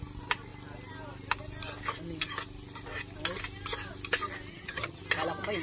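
Metal ladle stirring in a metal cooking pot, clinking irregularly against its sides and bottom, over the sizzle of ginger and garlic sautéing.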